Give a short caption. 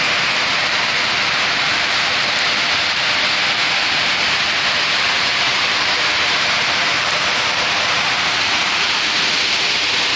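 Whitewater stream cascading down a narrow rock chute: a steady rush of falling, churning water.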